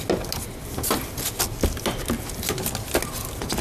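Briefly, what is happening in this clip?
Socket ratchet clicking while loosening a battery terminal nut.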